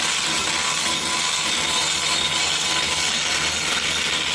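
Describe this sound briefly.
DeWalt die grinder running at speed with a long-shank burr, cutting metal from the short side radius of a cylinder head port.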